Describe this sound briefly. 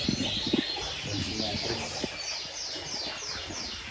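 Canaries singing: a quick run of falling chirps and trills.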